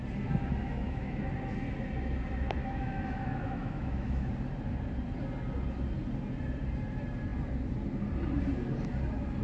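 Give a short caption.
Steady low rumble of engine and road noise heard inside a car's cabin in slow, stop-and-go city traffic.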